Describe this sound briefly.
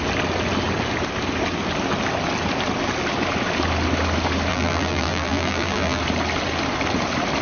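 Steady rush of running water, as in the channels between flooded rice-paddy terraces, with a few low rumbles here and there.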